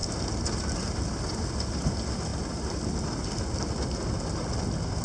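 Heavy rain falling steadily, heard from inside a vehicle through its open side door.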